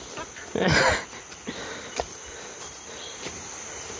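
Steady high-pitched chorus of forest insects, with a short loud noise about a second in and a faint click a little after two seconds.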